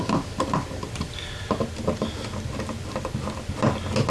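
Hand screwdriver driving a duplex receptacle's mounting screw into the electrical box: a scatter of small clicks and scrapes, several in the first second and a few more near the end.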